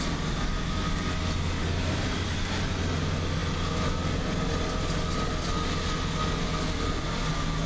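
Cabin noise of a UAZ off-road vehicle under way on a rough mountain dirt road: a steady low engine and drivetrain drone with a thin, steady whine over it and small rattles.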